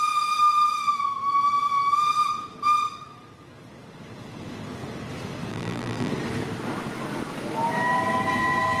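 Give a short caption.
Steam locomotive running in with a rumble.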